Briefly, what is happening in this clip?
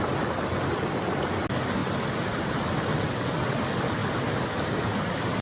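A shallow moorland stream rushing over stepped limestone ledges and small falls, a steady hiss of water.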